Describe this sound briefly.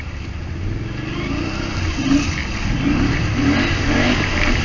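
Off-road vehicle engine running steadily and low.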